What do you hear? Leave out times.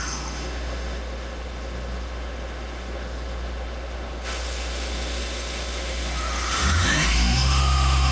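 Doosan Puma TT1800SY CNC turning center running under power with a steady mechanical hum.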